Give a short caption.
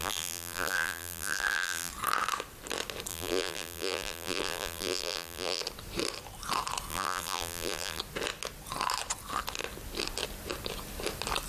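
Close-miked biting and crunching of hard white chalk-like sticks.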